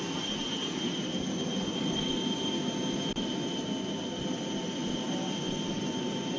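Jet aircraft turbines running on the apron: a steady loud rush with high, steady whining tones over it.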